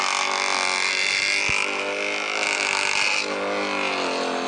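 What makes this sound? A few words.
garden shredder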